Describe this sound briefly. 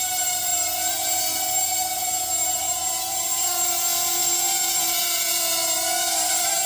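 Hubsan X4 micro quadcopter's four small coreless motors and propellers whining steadily in flight, the pitch wavering slightly as it holds a hover.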